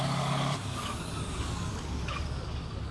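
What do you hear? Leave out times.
Kirovets K-700 tractor's tuned turbocharged diesel engine at full power pulling a braking sled.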